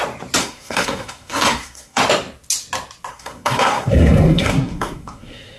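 Small irregular clicks and taps of a screwdriver and a laptop hard drive in its metal caddy being handled as the side screws are taken out, then a low rumble of handling for about a second near the end.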